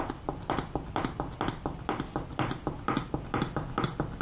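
Hand-operated pump pack being worked to pump oil into a lathe's quick-change gearbox: a sharp click on each stroke, about two strokes a second, with fainter clicks in between.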